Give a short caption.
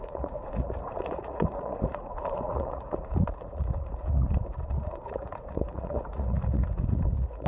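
Muffled underwater sound picked up by a camera in a waterproof housing: low rumbling water noise with many small clicks and knocks.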